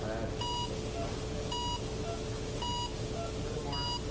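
Hospital patient monitor beeping at an even pace, four short beeps a little over a second apart, over a faint steady hum.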